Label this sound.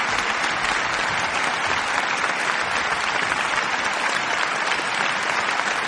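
applause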